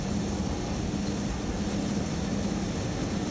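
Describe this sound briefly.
Bucket wheel excavator's electric machinery running: a steady, loud mechanical rumble with a low hum underneath.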